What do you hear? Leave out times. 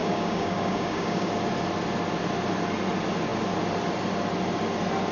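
Steady low drone and hum of a large container ship's engines with a tug running close by, heard across the water.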